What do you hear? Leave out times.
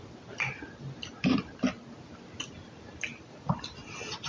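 Close-miked chewing of a mouthful of boiled potato, with sporadic wet mouth smacks and clicks.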